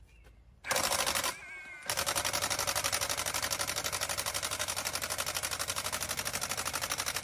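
Heavy-duty cordless impact wrench hammering rapidly as it screws a steel ground pile into the soil through a long extension bit. It starts about half a second in and lets up briefly with a whine. Then it hammers steadily under the load of the pile.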